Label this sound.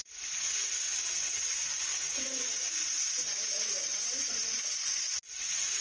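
sizzling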